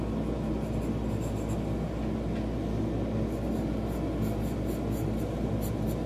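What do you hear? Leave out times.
Graphite pencil scratching faintly across paper in quick, repeated sketching strokes.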